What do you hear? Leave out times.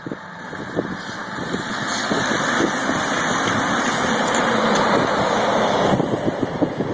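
A group of road bicycles passing close by with a following car.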